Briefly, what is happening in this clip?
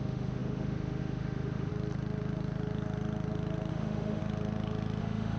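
Honda self-propelled walk-behind lawn mower's four-stroke engine running steadily under load while mulching grass.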